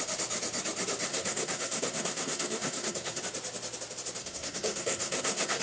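Grizaye oil/wax hybrid colored pencil shading back and forth on paper in quick, even strokes, about ten a second. The pencil is laying down a layer of blue with light pressure, and the sound is faint.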